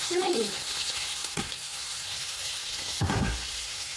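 Trout and white asparagus sizzling steadily in butter and olive oil in two frying pans. A sharp click about one and a half seconds in and a louder thump about three seconds in.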